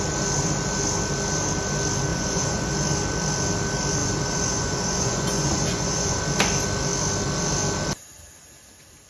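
Steady hum and high whine of an ice-roll cold plate's refrigeration unit running, with a metal spatula scraping frozen ice cream into rolls on the steel plate. It cuts off suddenly about eight seconds in.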